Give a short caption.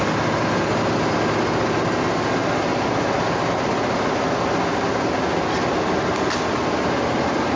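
High-speed embroidery machine running, a loud, steady mechanical noise.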